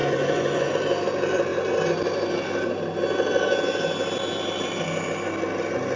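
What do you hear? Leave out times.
Full Boar band saw running, its blade cutting freehand curves through a wooden board, with a steady rasping of the wood against the blade as it is pushed round. The fairly thick blade is being forced round the curve, hard enough to scorch the outside edge of the cut.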